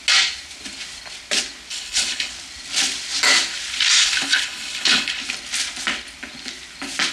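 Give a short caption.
Broom sweeping broken glass across a tiled floor: a run of short scraping strokes with glass clinking.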